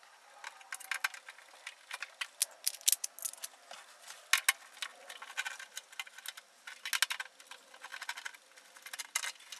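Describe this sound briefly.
Scattered clicks, taps and light metallic rattles of hands working at the front panel of a Telwin Maxmig 150/1 Turbo MIG welder, getting its control board out.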